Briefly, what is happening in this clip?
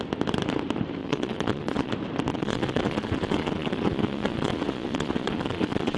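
Fireworks display going off without pause: a dense run of sharp bangs and crackles over a continuous din of overlapping explosions.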